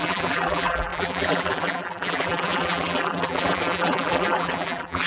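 A string of firecrackers going off: a rapid, unbroken run of sharp bangs, with a brief lull about five seconds in.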